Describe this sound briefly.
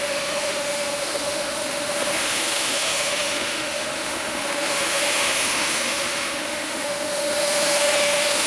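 Rotary carpet-scrubbing machine running, a steady motor hum under the hiss of its brush working through shampoo foam on a rug.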